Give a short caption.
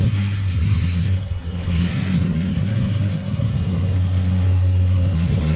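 Straight-piped Ford AU Falcon engine running with a low drone.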